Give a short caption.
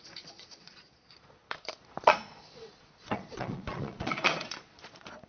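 Glass jar of plastic pellets clinking while the pellets rattle out into a benchtop injection molder.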